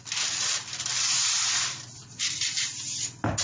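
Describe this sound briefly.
Aluminium foil crinkling and rustling as a hand rubs salt into a large whole fish lying on it.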